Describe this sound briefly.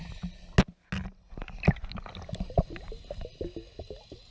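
Water sloshing and gurgling around a camera moving under and through the surface, with bubbly pops and a scatter of sharp clicks and knocks.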